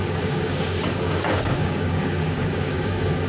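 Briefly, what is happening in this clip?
Food simmering and sizzling steadily in pans on a gas stove over a low hum.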